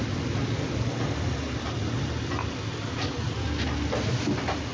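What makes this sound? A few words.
simmering food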